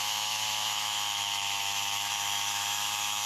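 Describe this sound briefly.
Stihl chainsaw cutting into a felled log, its engine revving up and down again and again between long steady stretches at high speed.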